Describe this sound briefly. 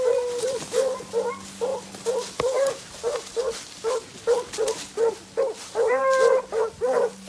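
Beagle hounds giving tongue while running a rabbit's track.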